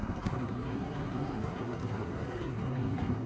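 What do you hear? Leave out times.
The 49cc two-stroke engine of a 2005 Yamaha Zuma YW50 scooter idling steadily.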